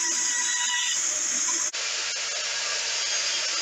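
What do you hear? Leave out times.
Electric band saw cutting through a thin strip of wood, with a steady whine.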